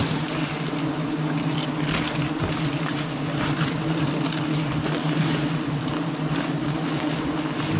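A swarm of giant honeybees buzzing around their nest as a steady, droning hum, with one sharp click about two seconds in.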